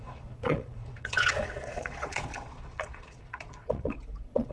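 Liquid poured briefly into a cup about a second in, among light knocks and clicks of cups and utensils being handled on a table.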